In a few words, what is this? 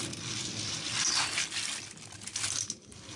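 washing beans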